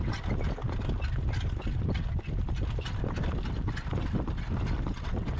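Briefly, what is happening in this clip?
Wind rumbling on the microphone of a horse-drawn jog cart moving at a trot, mixed with the patter of hoofbeats on the dirt track and the cart's rattle.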